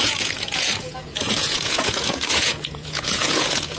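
Plastic product packets crinkling and rustling as they are handled and shifted in a box, loudest in the first second, then quieter scattered crackling.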